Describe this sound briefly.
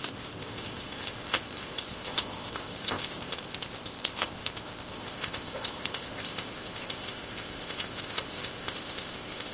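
Meat sizzling in a pan on a wood-burning stove.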